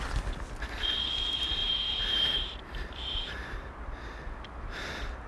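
Fly reel's drag whining as a hooked salmon pulls line off the reel: one steady high whine of about a second and a half, then a short second pull. A low rumble runs underneath.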